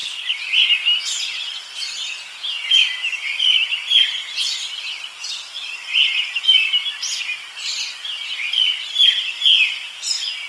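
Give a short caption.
Birds singing and chirping: a steady stream of short, high chirps that overlap throughout.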